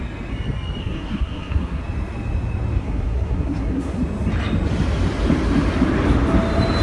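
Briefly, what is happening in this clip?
Preserved vintage New York City Subway train approaching and running past.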